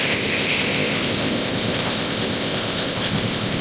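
Heavy rain mixed with hail pouring down onto open muddy ground, a steady dense hiss. One sharp tick stands out about halfway through.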